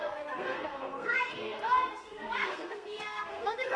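Children's voices talking and calling out, short phrases one after another.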